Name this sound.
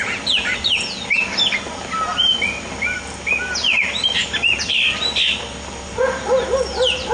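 blackbird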